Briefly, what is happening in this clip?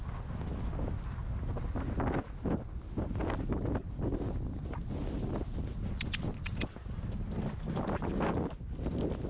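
A horse's hoofbeats as it canters over grass.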